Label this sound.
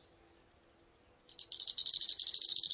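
animal call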